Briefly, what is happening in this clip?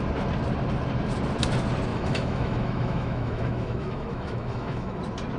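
Scania CN270UB city bus heard from inside the cabin, its Scania DC9 nine-litre five-cylinder diesel running with a steady low hum as the bus drives along a cobbled street, with scattered clicks and rattles from the interior.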